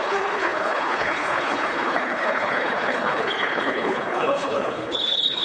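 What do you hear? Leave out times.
Basketball being dribbled on a gym floor, with voices of players and spectators echoing in a large sports hall.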